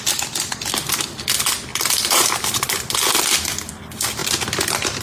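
Panini Prizm trading-card pack's foil wrapper crinkling as it is torn open by hand, with louder rustles about two and three seconds in.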